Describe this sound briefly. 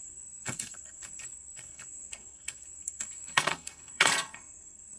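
Insects keep up a steady high-pitched chirring. Several sudden loud knocks or splashes cut across it.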